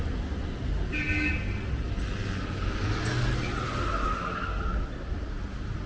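Car traffic passing through a city intersection, with engine and tyre noise from a car going by close. A short car-horn toot comes about a second in.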